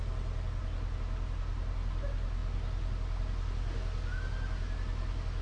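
A narrowboat's diesel engine running steadily with a low drone as the boat cruises.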